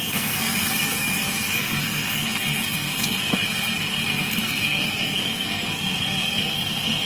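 Steady whirring hum with a hiss over it: kitchen noise during stovetop cooking. A faint click sounds about three and a half seconds in.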